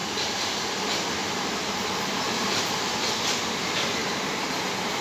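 Southern electric multiple-unit train passing through the station at speed without stopping: a loud, steady noise of wheels on rails, with a few faint clicks.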